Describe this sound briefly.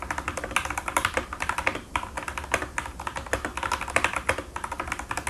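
Typing on an FL Esports FL980 mechanical keyboard with hand-lubed Gateron Pro Yellow linear switches (Krytox 205 and 105) and Cherry-profile doubleshot PBT keycaps.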